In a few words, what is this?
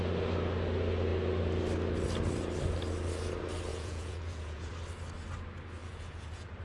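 engine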